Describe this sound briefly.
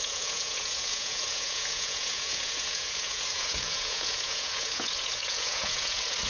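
Ground pork and beef mix sizzling as it hits hot olive oil in a soup pot, browning.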